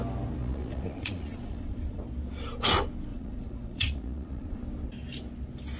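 Fingers rubbing and handling a rifle's receiver, giving a few scattered scrapes and clicks. The loudest scrape comes about three seconds in and a sharp click follows about a second later.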